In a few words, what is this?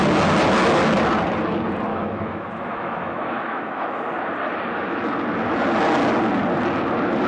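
jet engine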